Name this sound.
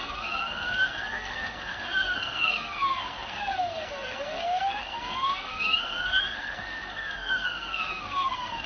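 siren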